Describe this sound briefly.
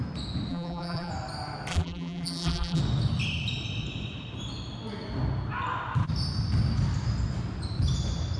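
Basketball bouncing on a hardwood gym floor, with many short, high sneaker squeaks and players' voices calling out during play. There are scattered sharp knocks.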